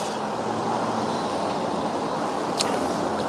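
Steady background room noise, an even hum and hiss, with a faint click about two and a half seconds in.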